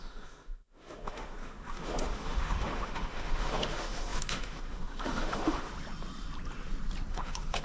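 Gusty wind buffeting the microphone over rushing stream water, a steady rumbling hiss with a few small clicks. The sound drops out briefly about a second in.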